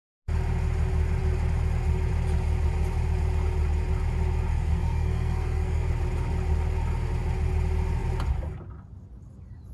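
1963 Mercury Comet S-22's 170 cubic-inch straight-six idling steadily. It cuts in abruptly just after the start and drops away suddenly near the end, leaving a faint low rumble.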